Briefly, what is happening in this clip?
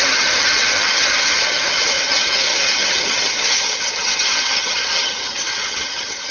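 Tractor engine running while a Güttler Greenmaster grassland harrow-seeder works the paddock, its spring tines and spiked prism rollers rolling and scraping over the ground as a loud steady hiss.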